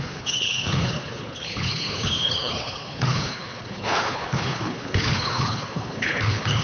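Basketball game play on a gym court: a ball bouncing in irregular thuds, with many short, high sneaker squeaks on the floor, echoing in the hall.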